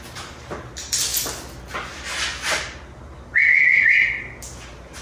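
Flip-flop footsteps slapping on a rubber floor as someone walks. About three and a half seconds in comes the loudest sound, a short, high, whistle-like tone in two joined parts, the second a touch higher.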